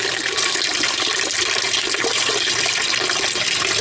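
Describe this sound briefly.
Water pouring steadily from a pipe into a pond, a constant splashing and gushing at the surface.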